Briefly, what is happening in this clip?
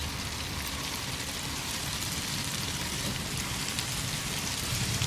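Sesame-coated glutinous rice balls deep-frying in hot oil: a dense, steady sizzle that grows louder.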